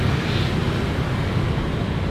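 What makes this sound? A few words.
engine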